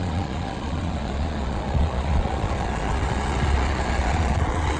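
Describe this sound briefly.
Volkswagen T5 Caravelle's 2.5 TDI five-cylinder diesel engine idling steadily.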